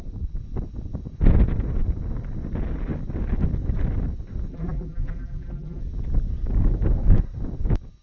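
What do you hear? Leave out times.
Work boots stepping along a riveted steel bridge girder, making a run of irregular low thuds.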